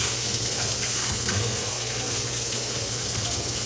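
Sausages sizzling in a frying pan on the stove: a steady hiss, with a low steady hum beneath.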